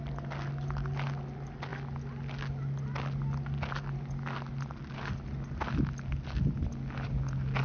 Soundscapes > Nature
walk in park
Walking in a park with a gravel trail near water
field-recording, foot, footstep, footsteps, gravel, nature, park, step, steps, walk, walking, water